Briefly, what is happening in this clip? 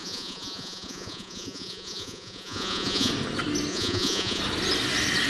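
A flock of small birds chirping busily, with many quick high chirps overlapping.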